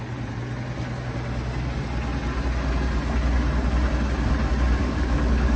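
A 1946 Chevrolet 3100 pickup's straight-six engine idling steadily, growing gradually louder. It runs smoothly now that the soft fuel hose from the mechanical fuel pump to the carburetor has been replaced with a hard line; the owner takes the hose to have been part of the problem.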